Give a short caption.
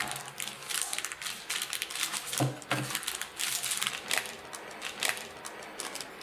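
Parchment paper crinkling and rustling as hands roll a sponge cake up inside it and press the roll tight.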